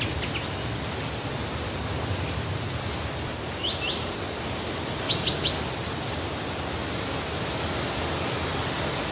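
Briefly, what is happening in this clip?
Steady wind in the trees, with small birds chirping over it: a quick series of short high chirps early on.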